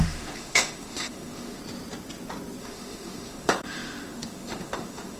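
Small screwdriver and screws clicking and tapping against a TV's sheet-metal chassis as a circuit board is fastened down: a handful of sharp clicks, with quieter ticks between.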